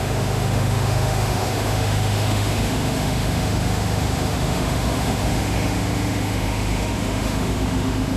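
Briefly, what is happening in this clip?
Motor-driven water pump running steadily with an even hum, pumping flood water out of a flooded basement.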